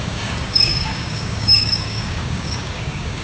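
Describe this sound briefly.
Denton Farm Park No.9 steam train rolling with a low rumble, its wheels squealing against the rails in high, thin squeals that come and go several times.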